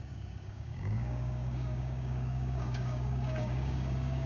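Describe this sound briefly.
TCM Tomfighter 808A mini wheel loader's engine running under load as the machine scoops and lifts dirt.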